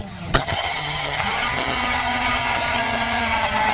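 Quadcopter drone's motors just after a crash. A falling whine and a thump come about half a second in, then the motors whine steadily at one pitch while the drone lies upside down.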